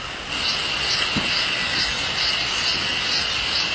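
Forest insects buzzing: a steady high drone with a pulse about twice a second, starting suddenly about half a second in.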